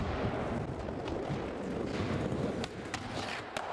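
Skateboard landing with a sharp clack right at the start, then the wheels rolling across a concrete floor with a steady rumble, broken by a few short sharp clicks.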